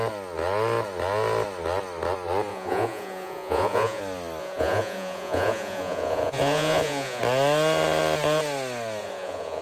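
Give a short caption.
Old Pioneer two-stroke chainsaw idling.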